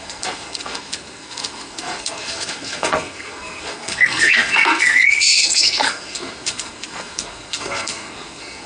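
A dog making excited high-pitched whines and yips as it jumps and snaps at soap bubbles; the calls are loudest about four to six seconds in. Scattered sharp clicks run through it.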